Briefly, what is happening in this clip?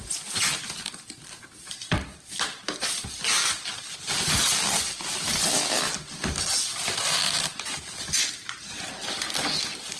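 Thin plastic bag crinkling and rustling as hands grip it and pull it up off a rice cooker, in irregular handfuls with a few sharper crackles.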